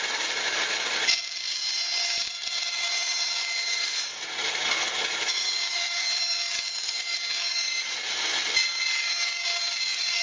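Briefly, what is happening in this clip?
Bandsaw ripping a thin cedar board into narrow strips. The saw runs with a steady high whine, and the cutting noise swells and eases as the board is fed through the blade.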